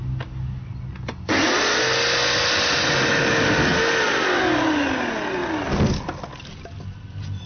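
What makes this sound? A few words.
electric chainsaw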